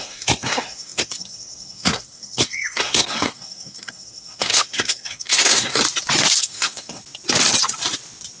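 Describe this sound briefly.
Irregular, repeated strikes of a dodos, a long-poled chisel blade, chopping into the bases of oil palm fronds, with longer rustling scrapes now and then as fronds are cut. A steady high insect drone runs underneath.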